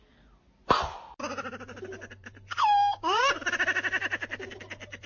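An orange tabby cat yowling in long, wavering calls that glide up and down in pitch, over a steady low hum. A short sharp sound comes about a second in, before the calls.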